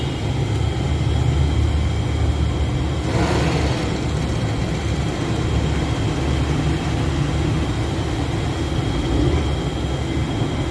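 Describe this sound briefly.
Steady low rumble of a gas-fired rotating tandoor oven running, with a steady high whine on top.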